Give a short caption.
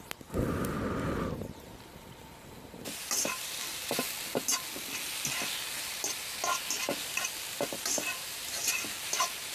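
Minced meat sizzling as it fries in a steel wok, with a utensil clicking and scraping against the pan as it is stirred.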